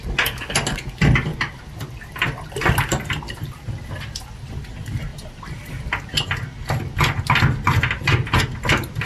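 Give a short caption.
Water sloshing and splashing in the enclosed space under a pontoon boat's deck, between the aluminium pontoon tubes.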